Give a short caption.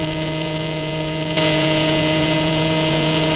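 The motor and propeller of a Versa RC model plane, heard from a camera on board, running steadily at one pitch.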